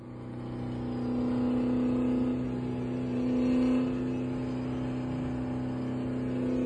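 Car engine running at steady revs, heard from inside a car, fading in over the first second and swelling slightly around four seconds in.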